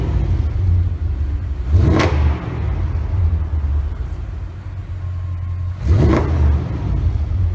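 Audi RS6 Performance twin-turbo 4.0 V8 with sport exhaust idling with a steady low burble. It is blipped four times in short revs that rise sharply and fall straight back to idle. The car is stationary in an enclosed concrete parking garage.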